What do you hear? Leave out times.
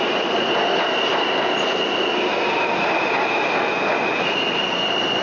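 R160 New York City subway cars rolling along the station track, their steel wheels squealing on the rails in several steady high-pitched tones that shift in pitch, over a continuous rumble of wheels and running gear.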